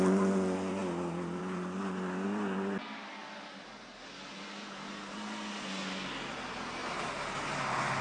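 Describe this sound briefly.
Rally cars at racing speed driving past one after another, their engines revving hard, the pitch climbing and dropping through throttle and gear changes.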